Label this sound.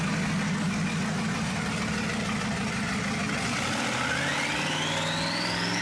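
car engine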